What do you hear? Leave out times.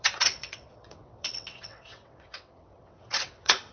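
A few sharp metallic clicks as a lever-action rifle is handled and readied.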